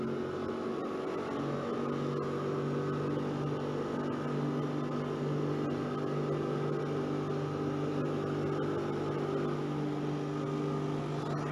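Wood sawdust-making machine running steadily, its electric motor and rotating blade drum giving a constant mechanical hum. The low tone steps up slightly in pitch about one and a half seconds in.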